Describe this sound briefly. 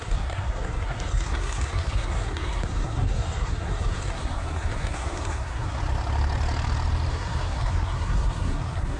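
Tractor engines running as a line of tractors drives past, one after another, a steady low rumble throughout.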